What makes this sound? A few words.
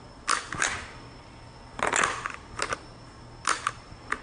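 holster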